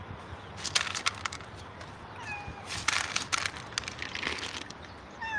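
Cats meowing in short falling calls, one about halfway through and one near the end, among bursts of sharp crunching clicks from cats eating dry kibble out of plastic bowls.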